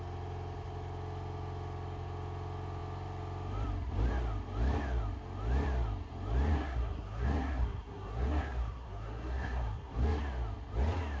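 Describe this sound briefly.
BMW R1100GS flat-twin boxer engine idling steadily.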